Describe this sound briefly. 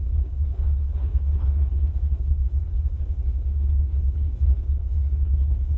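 A deep, steady low rumble from a horror film's soundtrack, playing during a silent night-time bedroom scene. It is the kind of low drone used to signal that an unseen presence is near.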